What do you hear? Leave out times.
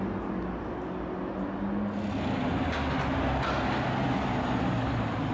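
A series of high-performance car engines revving and accelerating past one after another, the engine note repeatedly rising and falling in pitch.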